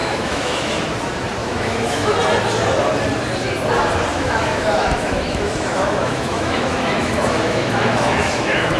A part of the San Francisco Ferry Building's soundscape. Captured by slowly walking from end to end of the building, focusing largely on voices, but encountering other unexpected sounds. Recorded with a Zoom Audio Recorder.